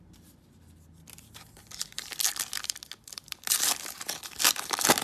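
A Topps trading-card pack wrapper being torn open and crinkled by hand, starting about two seconds in as a run of crackling rustles that grows loudest near the end.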